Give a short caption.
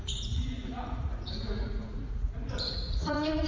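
Basketball game play in an echoing gym: a ball dribbling and bouncing on the court in irregular knocks, with players' shouts and brief high squeaks now and then.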